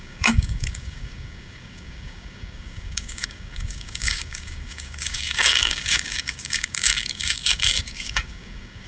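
Papery skin of a red onion being peeled off by hand, a crackly tearing rustle from about four seconds in until near the end. Just under half a second in there is a single sharp knock: the chef's knife being set down on the wooden cutting board.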